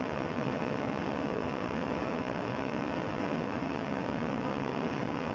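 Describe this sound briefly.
A high-pressure jet of sand-laden water blasting out of a perforating tool: a loud, steady rushing noise, with a faint steady machine hum underneath.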